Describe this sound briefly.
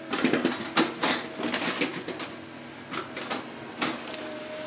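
Hitachi hydraulic excavator running with a steady engine and hydraulic drone while its bucket works among felled logs and branches, giving repeated knocks and clatters.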